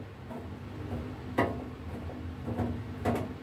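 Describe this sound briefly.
Screwdriver working the screws out of a welding machine's sheet-metal casing: scattered light metallic clicks and taps.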